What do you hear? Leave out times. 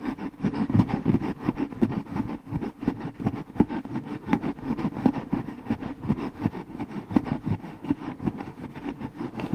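Steady rumbling and bumping handling noise from a handheld YI 4K+ action camera jostled in the hand of a jogging runner, with footfalls mixed in.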